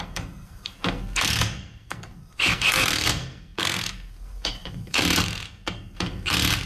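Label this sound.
impact wrench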